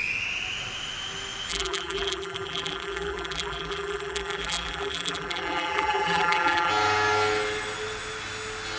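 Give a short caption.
Electric motors of the ARCADE docking test rig whining.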